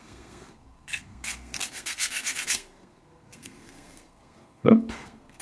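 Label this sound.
hand file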